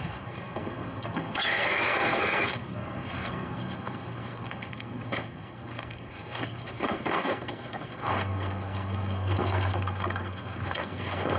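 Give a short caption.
Window air-conditioner unit being taken apart by hand for scrap: irregular metal knocks, clanks and rattles of parts being struck and pried loose.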